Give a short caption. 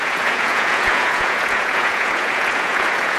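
Audience applauding.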